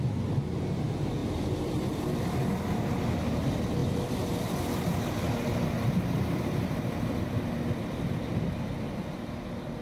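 A train running past at close range, a loud rush with a low engine hum that holds for several seconds and then fades away near the end.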